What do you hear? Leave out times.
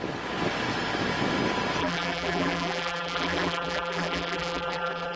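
Engine of a 2001 Ford F750 digger derrick truck running steadily, driving the hydraulics as the operator extends the telescoping boom, with a constant whine over the engine.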